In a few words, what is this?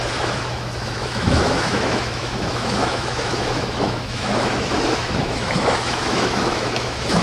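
waves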